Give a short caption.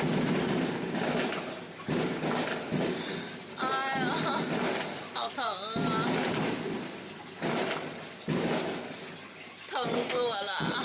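A young woman's voice moaning and whimpering in pain from a sprained ankle, in short broken sounds with one longer high whine, over continuous rustling of cloth and bedding.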